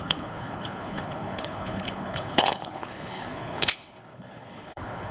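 Small metal clicks of a QSP Daeva folding knife being handled and its blade swung on its ball-bearing pivot, which is set a bit too tight. There is a sharp click about halfway through and another about three and a half seconds in, after which the sound drops to a faint hiss and cuts off.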